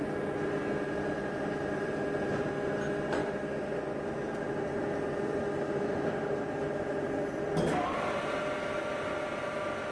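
Friction welding machine joining the two parts of a barbell sleeve: a steady machine hum, a sharp click about seven and a half seconds in after which the hum changes pitch, then a louder swell near the end as the spinning part is pressed against the clamped one and the joint heats red.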